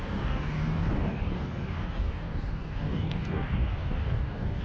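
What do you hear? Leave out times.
Wind buffeting the microphone of a camera on a moving bicycle, a steady low rumble.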